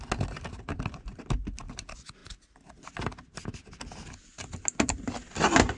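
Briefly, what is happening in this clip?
Irregular small clicks, taps and rattles of hands fumbling at a car's centre console, pushing an SD card into the slot of a Holley Sniper EFI handheld.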